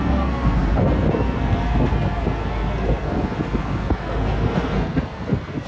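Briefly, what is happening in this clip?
Heavy earthmoving machinery at work: a diesel engine running with a steady low rumble under scattered metallic clanks and knocks and faint squeals.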